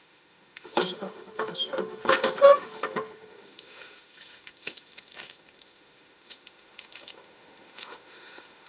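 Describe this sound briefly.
Borewell hand pump being worked: water splashing from the spout onto the concrete platform.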